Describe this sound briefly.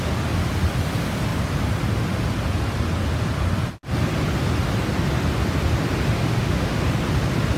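Steady rush of a large Mekong waterfall and its whitewater rapids, a dense, deep, even noise.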